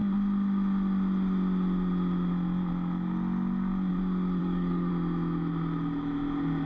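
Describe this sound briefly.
Honda CB500F's parallel-twin engine running on the road. Its pitch glides down and steps back up several times, as the revs fall and the rider changes gear through the bends.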